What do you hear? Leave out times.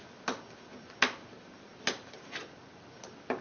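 Sleeved trading cards being handled at a table.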